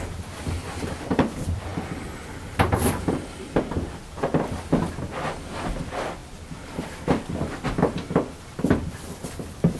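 Large protective-filmed plastic sheet being handled by gloved hands: scattered soft knocks, flexing and rubbing as it is lifted, shifted and set against the front of a display case.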